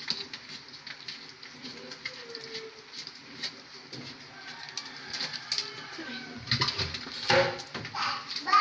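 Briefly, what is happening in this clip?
A pot of sinigang boiling on the stove while a metal ladle stirs it in a large aluminium pot: scattered small pops and clicks.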